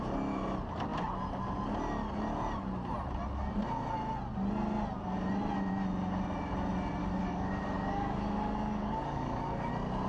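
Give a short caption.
Cross-country rally car's engine running hard, heard from inside the cockpit, its revs rising and falling as the car accelerates and slows along a rough dirt track, with occasional knocks from the bumps.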